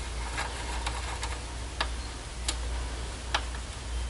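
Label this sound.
ratchet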